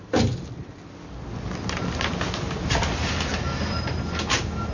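A sharp thump, then a sheet of paper being handled: rustling and crackling that grows louder, with one louder crackle about four and a half seconds in.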